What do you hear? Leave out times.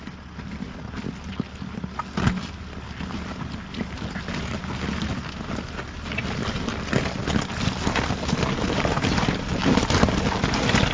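Land Rover Discovery 4 on the move, a dense crackling and crunching under the tyres over rough frozen ground.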